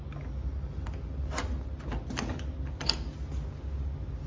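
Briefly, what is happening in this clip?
Irregular clicks and knocks of hard 3D-printed plastic parts and a caster's metal mounting plate being handled and fitted together against a metal cart, a few sharper knocks standing out, over a steady low rumble.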